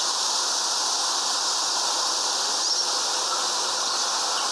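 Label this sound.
birds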